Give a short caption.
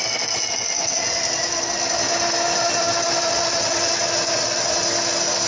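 Harbor Freight horizontal metal-cutting bandsaw running steadily, its water-cooled blade cutting through square metal tubing with a continuous grinding rasp.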